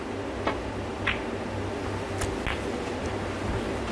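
Near-quiet snooker arena with a few faint clicks of snooker balls, the sharpest about two-thirds of the way through.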